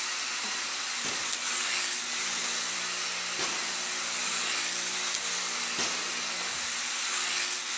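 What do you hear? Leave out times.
Small electric model airplane's motor and propeller whirring steadily as it circles on its tether over the turning table.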